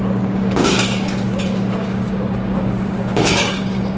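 Two jabs with a boxing glove landing on a hanging heavy bag, about two and a half seconds apart, each a sharp slap, over a steady low hum.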